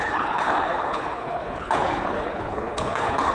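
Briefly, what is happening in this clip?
Badminton rackets hitting shuttlecocks on several courts: sharp hits at irregular intervals, over a background of indistinct voices.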